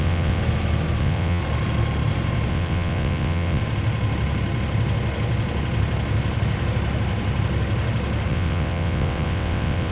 Studland, Dorset, UK - Poole Yacht Club Launch
Boarding the PYC Launch to ferry passengers to swinging moorings. Recorded on a Fostex FR-2LE Field Memory Recorder using a Audio Technica AT815ST and Rycote Softie.